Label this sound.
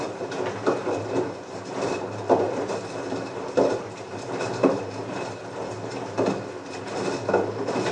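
washing machine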